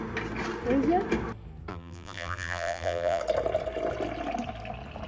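A vertical slow juicer runs while green juice streams from its spout into a glass, with a steady filling sound from about halfway through.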